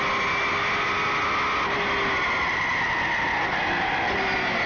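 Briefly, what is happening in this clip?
Porsche GT3 Cup race car's flat-six engine heard from inside the cockpit at racing speed: held at high revs.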